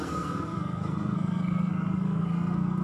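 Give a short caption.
A motorcycle engine runs close by.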